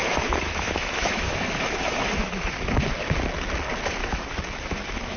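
Steady patter of water, like light rain or lapping on the lake, with a few sharp knocks, the loudest about three seconds in.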